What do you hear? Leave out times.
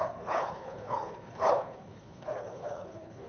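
Shelter dogs barking in repeated short bursts.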